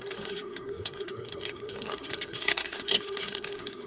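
Cardboard packaging being opened and handled: irregular scraping, rustling and light clicks and taps of card against card, over a faint steady hum.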